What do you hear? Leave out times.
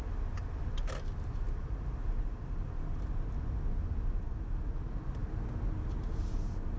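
A car on the move: a steady low rumble of road and engine noise with tyre hiss.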